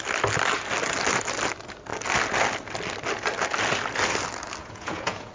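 Clear plastic bag crinkling and rustling as it is pulled open and off by hand, in irregular crackles that grow fainter toward the end.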